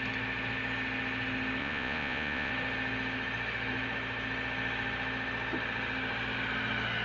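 Diesel engine of a LOVOL excavator running steadily as it digs and lifts a bucket of wet clay mud, with a steady high whine over the engine note.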